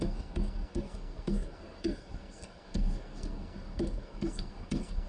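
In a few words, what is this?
computer clicking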